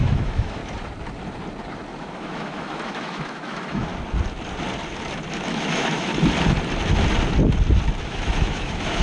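Steady rain, with low rumbling swells just after the start and again through the last few seconds.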